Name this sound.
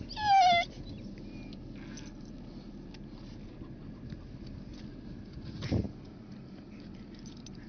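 dog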